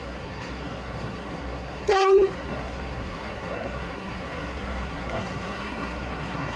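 Class 42 Warship diesel-hydraulic locomotive D832 Onslaught sounding its horn once, a short single note about one and a half seconds in, as it approaches. Under it is the steady low rumble of the oncoming locomotive.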